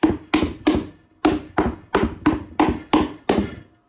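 Rubber mallet knocking the box joints of a pre-cut wooden bee box together, a run of about eleven blows at roughly three a second, with a short pause after the first three.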